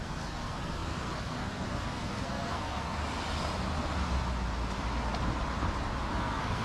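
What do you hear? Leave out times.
City street traffic.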